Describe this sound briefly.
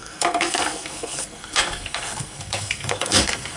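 Plastic die-cutting plates, a thin metal cutting die and die-cut card pieces being handled and set down on a craft mat.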